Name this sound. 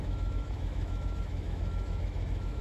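tow truck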